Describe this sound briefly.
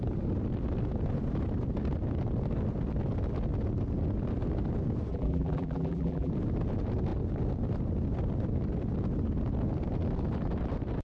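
Wind buffeting a microphone held out of a moving passenger train, over the steady running rumble of the train on the track.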